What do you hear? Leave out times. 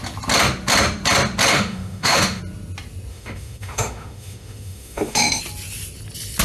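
Metal hand tools clanking and clinking on steel parts.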